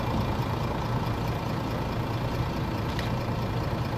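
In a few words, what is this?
diesel railcar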